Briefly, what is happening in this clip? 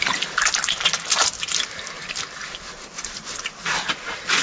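Light clinks and handling of cookware.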